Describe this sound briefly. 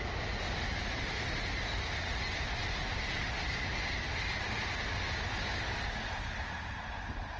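Tokaido Shinkansen N700-series high-speed train passing at speed.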